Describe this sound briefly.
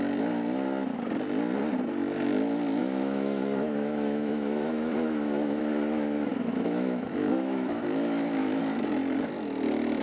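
Dirt bike engine running hard on a trail ride, its pitch rising and falling over and over as the throttle is opened and closed.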